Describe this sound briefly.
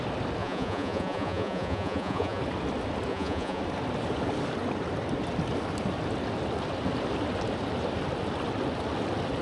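Mountain stream flowing: a steady, unbroken rush of water.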